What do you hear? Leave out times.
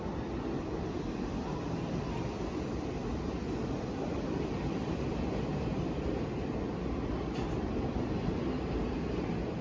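New York City subway train running through the station, a steady low rumble.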